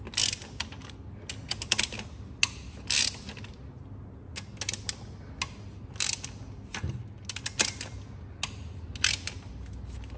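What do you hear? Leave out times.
Hand ratchet and socket wrench on the E12 Torx cylinder head bolts of a 1.8 F18D4 engine, cracked loose one by one: short runs of ratchet clicks and sharp metal clicks and clinks, with pauses between bolts.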